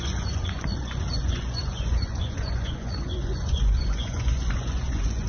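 Small birds chirping in a quick repeated series, about two chirps a second, over the steady rush and trickle of water from a park fountain and pond, with a low rumble underneath.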